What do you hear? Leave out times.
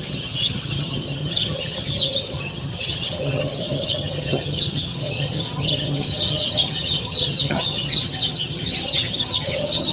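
Small birds chirping and twittering continuously, a dense stream of short calls.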